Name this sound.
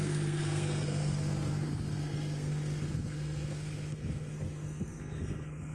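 engine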